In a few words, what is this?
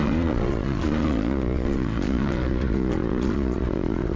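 dirt bike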